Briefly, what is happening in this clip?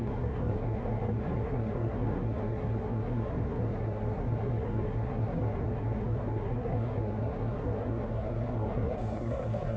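Train running noise: a loud, steady low drone with a fast pulse underneath.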